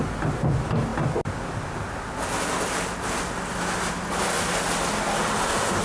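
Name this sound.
kneading dough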